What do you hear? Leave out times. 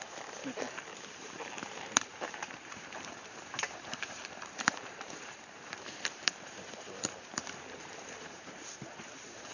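Soldiers moving on foot through grass and ferns: gear and vegetation rustling, many sharp clicks and snaps scattered throughout, and low voices.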